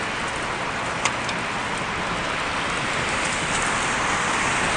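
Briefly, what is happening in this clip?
Road traffic on a wet, slushy street.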